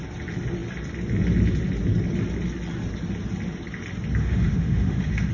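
Rolling thunder rumbling deep and low, swelling about a second in and again near the end, over steady heavy rain.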